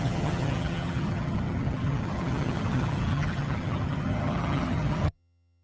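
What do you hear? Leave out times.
Street traffic: vehicle engines and road noise.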